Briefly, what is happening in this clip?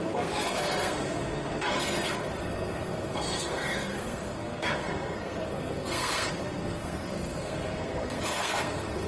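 A steel shovel scraping along a concrete floor and scooping charred wood-chip biochar.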